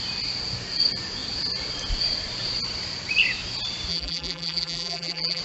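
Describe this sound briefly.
Night insects trilling steadily on one high pitch, with short bird chirps now and then.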